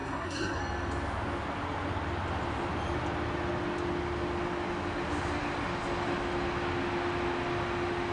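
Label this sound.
train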